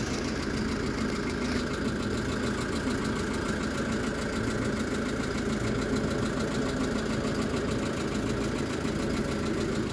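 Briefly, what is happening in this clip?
Kia Bongo III truck's diesel engine idling steadily, with an even low pulsing.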